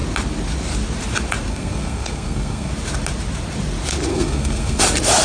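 Hand-sewing through layered fabric and batting with needle and thread: a few faint, scattered small clicks, then a brief rustle of fabric being handled about five seconds in.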